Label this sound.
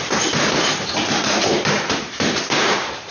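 punching bag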